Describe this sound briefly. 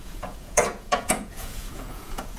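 A few scattered sharp clicks and knocks from a Commodore PET being handled by hand.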